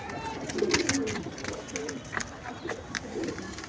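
Domestic pigeons cooing faintly, with a few light clicks and taps.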